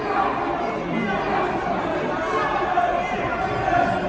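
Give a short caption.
Several voices talking and calling out over one another, with the echo of a large hall.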